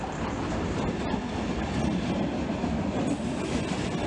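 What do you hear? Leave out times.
SN84 diesel multiple unit approaching and passing close by: its rumble and wheel noise swell to a loud peak as it goes past, with a thin wheel squeal.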